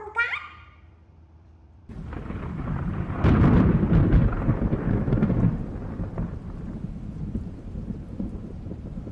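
A thunderclap with rain. A crackling rumble starts suddenly about two seconds in, is loudest a second or so later with sharp cracks, then fades over several seconds and cuts off abruptly near the end.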